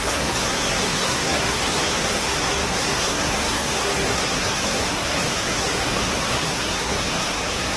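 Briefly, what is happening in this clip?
Rushing water of river rapids.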